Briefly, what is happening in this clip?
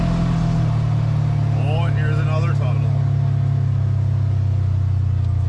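Polaris General XP 1000's twin-cylinder engine running steadily as the side-by-side drives along, heard from the cab.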